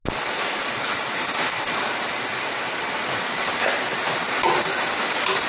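Thin milk pancake batter sizzling in two hot frying pans on a gas hob, a steady high-pitched hiss. A sharp click at the very start, and a light tap about three-quarters of the way through.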